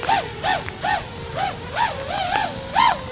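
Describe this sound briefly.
FPV racing quad's four iFlight XING 2207 1800kv brushless motors whining on a 6S pack.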